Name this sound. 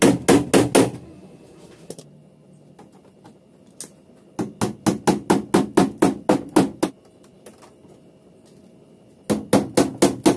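hammering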